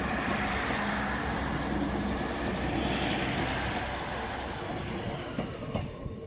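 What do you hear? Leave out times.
Northern Class 150 Sprinter diesel multiple unit passing close by, its underfloor diesel engine running and its wheels rolling on the rails.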